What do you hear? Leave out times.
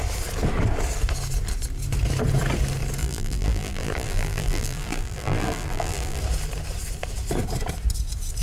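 Hands squeezing and crumbling handfuls of powdery gym chalk, a soft crunching with many small crackles and pops.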